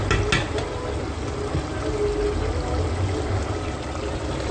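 A metal spoon knocks three times against the rim of a metal pot within the first half second, then tomato stew simmers in the pot with a steady low bubbling.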